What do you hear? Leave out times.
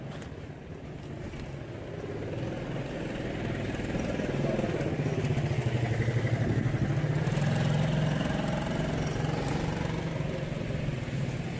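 A motor vehicle engine passing by, unseen.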